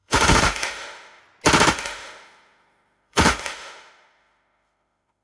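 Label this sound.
submachine gun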